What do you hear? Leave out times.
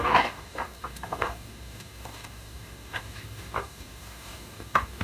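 A hamster's claws clicking and scratching on a hard surface: scattered light taps.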